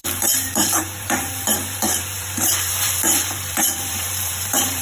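A spatula stirring and scraping around a pan of crushed shallots frying in a little oil, in repeated strokes about two a second over a steady sizzle.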